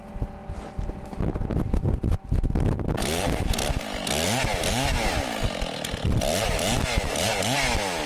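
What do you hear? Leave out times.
Stihl chainsaw cutting through ice-downed branches, its engine revving up and down with each cut.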